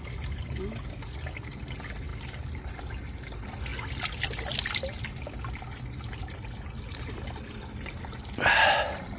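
Mountain stream trickling steadily over rocks, with a few faint knocks about three and a half to four and a half seconds in and a brief louder rush of noise near the end.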